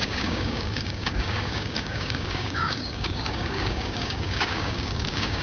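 Hands crushing a ball of dry, gritty sand-and-cement mix: a run of small sharp crackles as it breaks up, with loose grains and crumbs falling back onto the sand.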